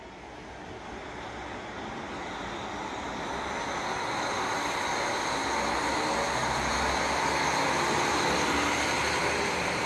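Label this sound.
diesel railcar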